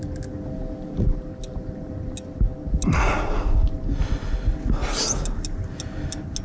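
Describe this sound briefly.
Wind rumbling on the microphone and water slapping against a kayak hull, with a run of small clicks from the spinning reel and rod and several short hard breaths from an angler straining against a hooked tarpon.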